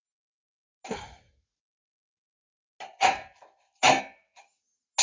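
Hand shears for metal cutting through thin metal: single crunching snips, one on its own, then after a pause a quicker run of several.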